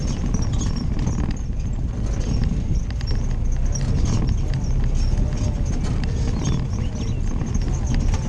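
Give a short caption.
Willys CJ-2A Jeep's four-cylinder flathead engine running as the Jeep drives over rough dirt and gravel, with steady rattling and knocking from the body over the bumps.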